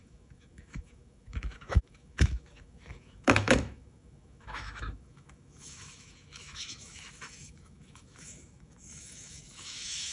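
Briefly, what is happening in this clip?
Hands handling a smartphone and its clear flexible plastic case as the case is pulled off. There are scattered sharp clicks and taps.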